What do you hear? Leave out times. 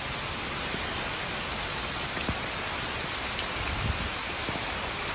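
Steady heavy typhoon rain falling on wet ground and standing floodwater, with a few sharp taps now and then.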